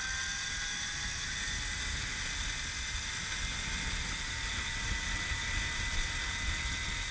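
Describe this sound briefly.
Electric moped's brushless motor (Axi 5345/14HD outrunner on a Jeti Spin ESC) whining thinly under a steady rumble of wind on the microphone.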